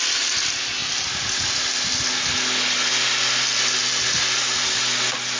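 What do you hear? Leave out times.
Angle grinder running, its thin disc grinding the cutters of a dull Stihl chainsaw chain to sharpen them: a steady high-pitched grinding hiss with brief shifts in tone as the disc moves along the teeth.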